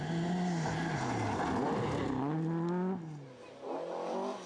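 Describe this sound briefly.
Historic rally cars passing one after another on a loose gravel stage, the first an early Porsche 911. Engines rev hard and fall away again and again through gear changes and lifts, over a hiss of gravel and tyres.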